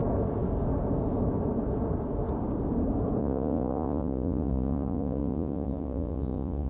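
Jet airliner engines giving a loud, low rumble that slowly fades.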